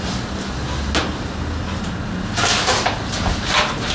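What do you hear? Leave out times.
Paper handling: sheets rustling and ring-binder pages being turned, in scattered short rustles and soft clicks.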